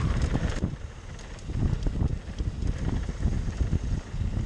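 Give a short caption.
Wind buffeting the microphone of a mountain bike's mounted camera during a fast downhill ride on a dirt trail, with the rumble of tyres on dirt and scattered rattling clicks from the bike.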